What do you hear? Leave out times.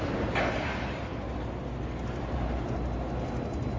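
Steady low rumble of container-terminal machinery during cargo operations.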